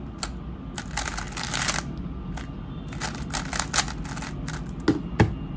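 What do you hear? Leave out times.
GAN 356 M magnetic speed cube being turned fast through a solve: rapid clicking and clacking of the layers in quick flurries.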